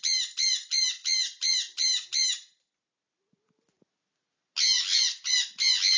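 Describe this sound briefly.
Sun conure screaming.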